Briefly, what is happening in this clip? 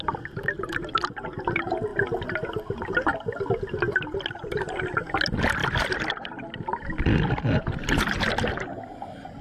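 Scuba divers' exhaled air bubbling and gurgling from their regulators underwater.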